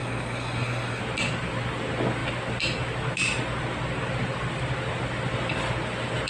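Wooden rolling pin rolling pie-crust dough on a plastic chopping board, giving a few sharp clicks and knocks: three loud ones between about one and three and a half seconds in, then a couple of fainter ones. A steady low hum runs underneath.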